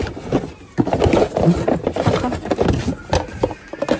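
Handling noise from a plastic vegetable slicer and its cardboard box as the slicer is lifted out: irregular knocks, clatters and rubbing of hard plastic against cardboard, starting about a second in.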